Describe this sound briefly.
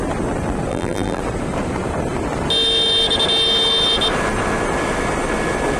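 Steady wind and road noise of riding a Honda Activa 6G scooter in highway traffic.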